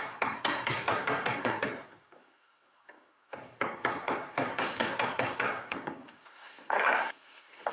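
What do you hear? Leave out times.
Steel chisel blade scraping quickly back and forth in a small metal keyhole escutcheon and its recess in the wooden desk top.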